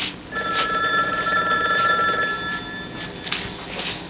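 A telephone ringing: one ring of about three seconds, starting about half a second in.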